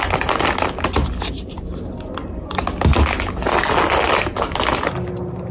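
Paper bakery bag crinkling and rustling as bread is handled and pulled out of it, in two spells: a short one at the start and a longer one in the middle.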